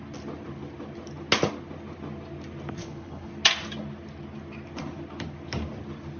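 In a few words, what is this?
hand tools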